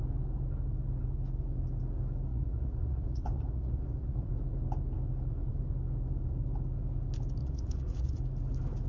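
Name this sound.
toothbrush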